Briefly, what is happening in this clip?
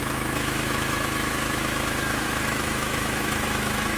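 Norwood LumberMate LM29 portable bandsaw mill running steadily, its engine driving the band blade as the saw head is pushed through a squared log.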